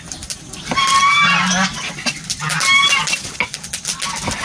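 Cleaver knocking and tapping on a wooden chopping board as raw beef is sliced, with poultry calling in the background, loudest about a second in and again near three seconds.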